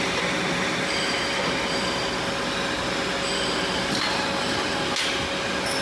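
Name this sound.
factory machinery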